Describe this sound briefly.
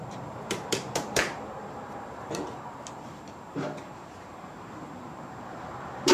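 Hand tool on a car battery cable terminal as it is connected: a few separate metallic knocks.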